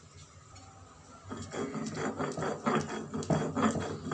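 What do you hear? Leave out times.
A stone roller is worked back and forth on a flat grinding stone (shil-nora), crushing wet pennywort leaves to a paste.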